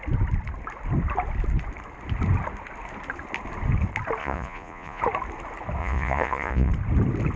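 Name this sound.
underwater water noise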